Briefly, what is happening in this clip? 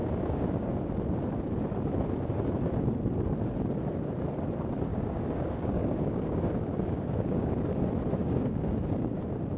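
Wind buffeting an outdoor camera microphone: a steady rushing rumble with no distinct engine tone.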